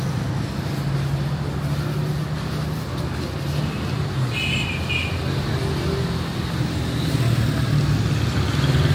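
City street traffic: car engines running close by, growing louder near the end as a car moves past at close range. Two short high beeps come a little under halfway through.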